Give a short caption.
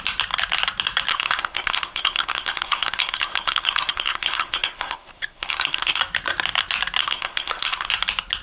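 Fast, continuous typing on a Special Dolphin mechanical keyboard fitted with stock, unlubricated Tecsee Bubble 65g linear switches on an aluminium plate.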